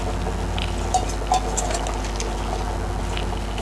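Pot of biryani rice and mutton stock bubbling on the stove: soft scattered crackles and small pops over a steady low hum.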